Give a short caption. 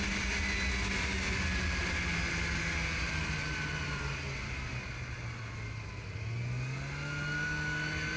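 Snowmobile engine idling.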